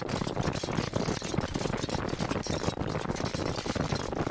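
Dense, continuous clatter of a large body of foot soldiers on the move: many running footsteps overlapping with rattling armour and gear.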